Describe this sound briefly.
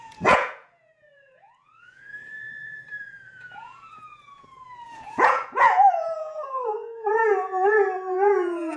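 A siren wails in long slow glides, mostly falling in pitch, while a white German Shepherd howls along with it.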